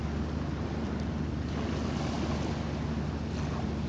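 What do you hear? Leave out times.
Small lagoon waves lapping and washing on a sandy beach.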